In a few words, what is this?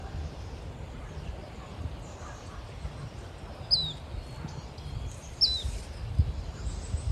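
black phoebe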